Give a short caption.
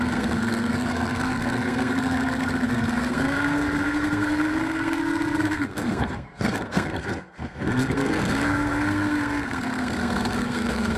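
Eachine Wizard X220 quadcopter's motors and propellers whining steadily, heard from the camera on board, the pitch stepping up and down with throttle.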